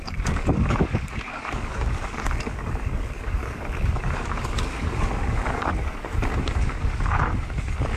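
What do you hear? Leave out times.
Wind buffeting the microphone over the rattle and tyre noise of an electric mountain bike riding a rough dirt trail, with scattered knocks from bumps.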